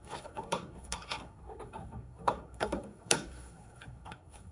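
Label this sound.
clicks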